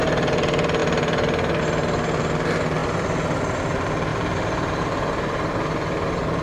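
Steady mechanical hum and rumble of a train, growing slightly fainter, with one sharp click about a quarter of half a second in.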